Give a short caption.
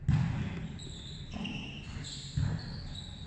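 Volleyball rally: the ball being struck by players' hands and arms.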